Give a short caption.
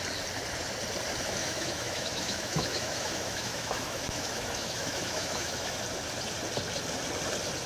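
Steady rush of shallow river water running over a gravel riffle.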